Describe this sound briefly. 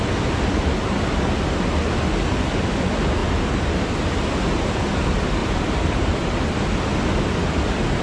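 Small waterfall and stream pouring over rocks.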